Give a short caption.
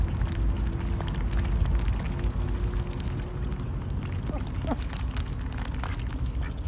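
Pekin and Khaki Campbell ducks dabbling their bills in a shallow mud puddle: a fast, continuous wet clicking and slurping as the bills sift through water and mud.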